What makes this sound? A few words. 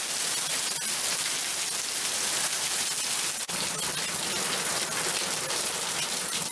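rain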